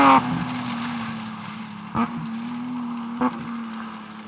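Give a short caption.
Rally cars at full throttle on a gravel stage. A BMW E36 rally car passes close.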